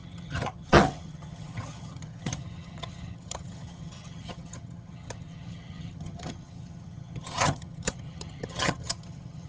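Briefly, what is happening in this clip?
Trading-card packaging being handled and opened: scattered clicks and taps of cardboard boxes and packs.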